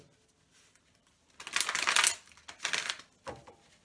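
Tarot cards being shuffled by hand: a longer rustling riffle about halfway through, a shorter one near the three-second mark, then a light knock, likely the deck being squared.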